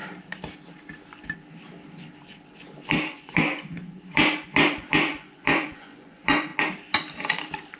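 Kitchen knife scraping and tapping against a plastic cutting board while cleaning the black membrane out of a salted mackerel's belly cavity. It is faint at first, then from about two and a half seconds in comes a string of sharp clicks and short scrapes.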